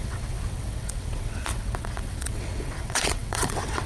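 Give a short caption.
Cardboard box and paper packaging handled by hand.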